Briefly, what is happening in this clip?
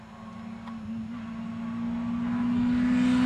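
Rally car engine driven hard on a special stage, its note dipping briefly at gear changes or lifts.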